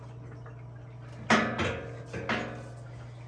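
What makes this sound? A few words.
pipe fittings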